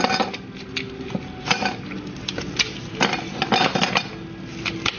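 Large ice cubes popped from an ice cube tray drop into a tall drinking glass, knocking and clinking against the glass and each other about a dozen times, in uneven bursts.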